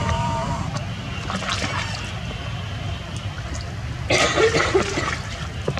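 Young macaques scuffling in a chase on wet rock: a short high squeal just after the start, then a harsh, noisy screech lasting about a second, around four and a half seconds in.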